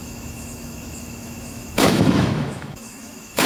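Two loud firecracker bangs about a second and a half apart, each dying away over about a second. The second, near the end, is a large sutli bomb (twine-wrapped firecracker) going off after its fuse burns down.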